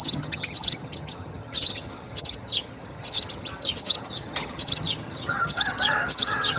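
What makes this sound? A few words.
house sparrow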